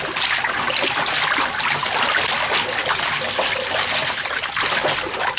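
Water splashing and trickling steadily: a dense hiss full of small irregular splashes.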